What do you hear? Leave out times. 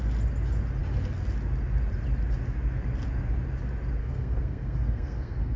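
Outdoor ambience: a steady low rumble with faint, scattered high bird chirps and a few soft handling clicks.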